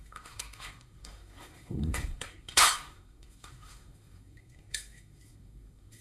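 Plastic toy pistol being handled: light plastic clicks, a dull thump about two seconds in, then one sharp crack like a toy-gun shot.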